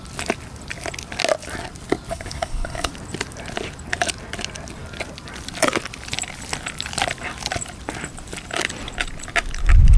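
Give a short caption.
A Doberman gnawing a raw frozen pig's foot: irregular sharp cracks and crunches of teeth on bone and frozen meat.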